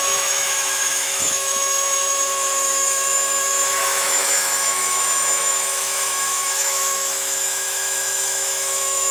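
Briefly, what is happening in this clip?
EXI 450 SE electric RC helicopter hovering, its motor, gears and rotor giving a steady high-pitched whine made of several held tones.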